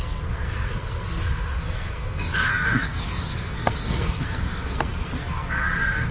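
A crow cawing twice: a short harsh caw about two and a half seconds in and another near the end. Beneath it runs a low steady rumble, with a few faint chirps and light clicks.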